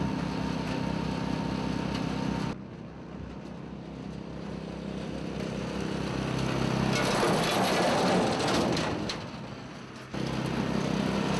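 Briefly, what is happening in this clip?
Small gasoline engine on a Tow Vac tow-behind vacuum sweeper running steadily.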